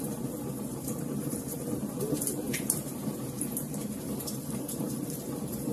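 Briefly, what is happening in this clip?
Log fire burning: a steady low rumble of flame with frequent sharp crackles and pops from the wood.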